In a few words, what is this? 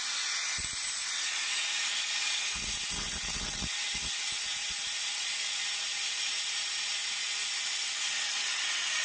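angle grinder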